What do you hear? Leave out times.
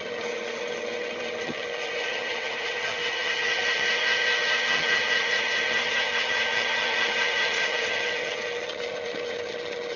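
Homemade rotisserie humming steadily as its motor turns the spit.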